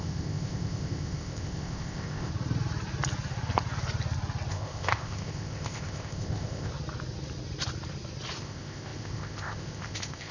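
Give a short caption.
Dry fallen leaves crunching and crackling in scattered sharp clicks under walking macaques, over a steady low rumble.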